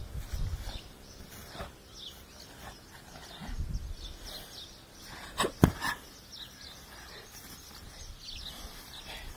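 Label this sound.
karate kata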